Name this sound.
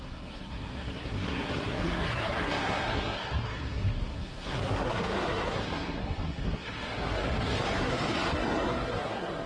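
ocean waves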